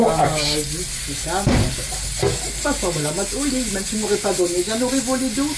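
Cauliflower croquettes frying in hot oil in a pan, a steady sizzle, with two sharp clicks about two seconds in.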